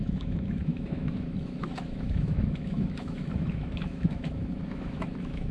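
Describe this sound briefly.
Wind buffeting the microphone and water lapping against the hull of an outrigger fishing boat, a steady low rumble with a few light clicks and knocks.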